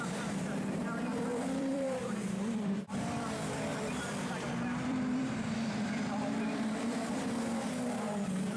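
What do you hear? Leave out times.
Several race car engines running hard as a pack of Classic Hot Rod saloons laps the circuit. The engines overlap, their pitch rising and falling with acceleration and lifting off.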